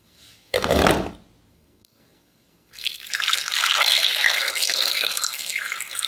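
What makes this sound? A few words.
water pouring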